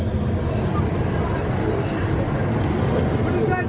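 Loud, steady low rumble with no clear beat, and a voice starting near the end.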